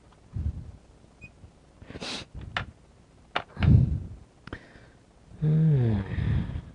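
A sharp exhale or sniff, then several quick clicks and a low knock of small objects being handled. About five and a half seconds in comes a short wordless vocal sound, falling in pitch.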